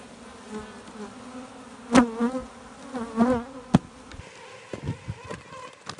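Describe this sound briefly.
Honey bees buzzing around an open hive: a steady hum, with single bees wavering close past the microphone now and then.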